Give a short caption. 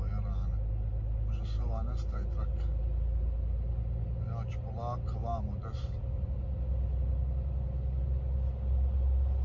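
Truck cab interior at motorway speed.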